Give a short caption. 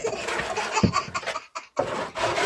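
Laughter, coming in a run of breathy bursts with short breaks between them.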